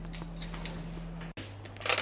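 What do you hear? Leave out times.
Pizza-cutter wheel rolling through a crisp baked pizza on aluminium foil.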